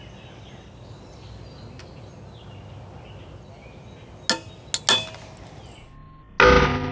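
3D-printed PETG-CF joint cracking under twisting load: three sharp cracks a little past halfway, then a louder snap near the end as the joint breaks, followed by a short ringing decay.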